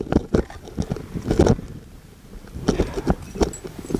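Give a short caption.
Close-up crunching and knocking of a climber moving over snow-covered rock: gloved hands and an ice axe digging into snow and scraping against the granite, in irregular strokes.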